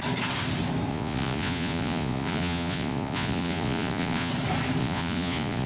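Push broom sweeping a floor: repeated faint swishing strokes, about one every half second to a second.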